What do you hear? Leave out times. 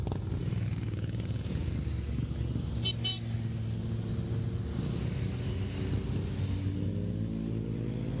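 Motorcycles in a long procession riding past one after another, their engines running loud and continuous.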